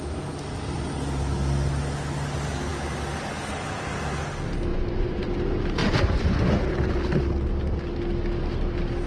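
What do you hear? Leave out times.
Engine of a barn-scraping farm machine running steadily.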